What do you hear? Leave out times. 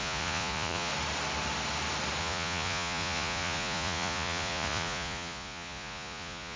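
Steady, loud rushing hiss of high-volume fire-monitor water streams, with a low steady hum underneath.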